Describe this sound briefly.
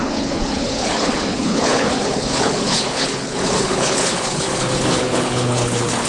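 AIDC F-CK-1 Ching-kuo (IDF) fighter on approach, its twin turbofan engines giving a steady high whine with a slowly falling tone.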